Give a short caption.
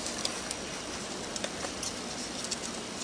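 Scattered light clicks and taps with a little rustling: hands handling a marker and paper on a work surface. Under them runs a faint steady hum.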